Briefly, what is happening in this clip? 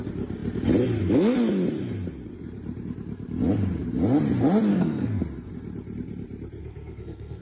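A 2006 Honda CBR1000RR's inline-four runs through a Big Gun Evo S aftermarket exhaust, idling just after a cold start.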